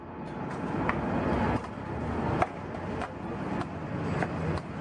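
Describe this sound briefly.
Cleaver chopping a green young coconut on a wooden chopping stump. It is a run of sharp knocks as the blade pares the husk and shell off the white flesh.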